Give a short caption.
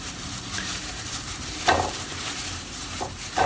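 Plastic-gloved hand coating a marinated chicken wing in dry flour: soft rustling with a few light pats, over a faint steady hiss.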